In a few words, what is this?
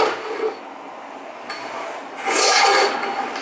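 drawknife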